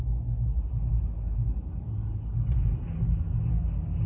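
Low rumble and hum inside a car's cabin, with a single sharp click just under two and a half seconds in.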